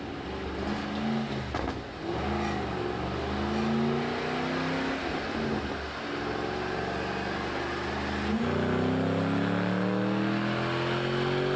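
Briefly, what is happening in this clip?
Ford Mustang GT California Special's 4.6-litre V8 on a chassis dyno doing a power run. Its pitch rises and drops several times.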